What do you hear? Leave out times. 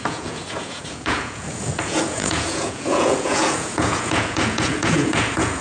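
Chalk on a blackboard.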